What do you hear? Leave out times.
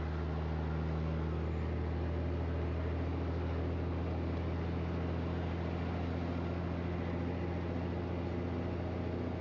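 The diesel engine of an old cabover semi truck pulls steadily under a heavy load.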